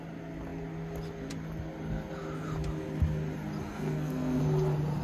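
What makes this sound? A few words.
car engine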